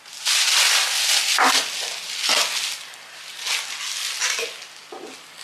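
Plastic bubble wrap rustling and crinkling as it is pulled away from a wooden mug, with two sharp knocks about a second apart as the mug is handled and set down on a wooden table. Lighter rustles and small taps follow.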